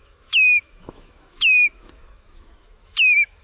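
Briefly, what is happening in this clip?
Common redshank calling.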